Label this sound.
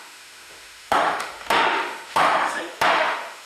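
hammer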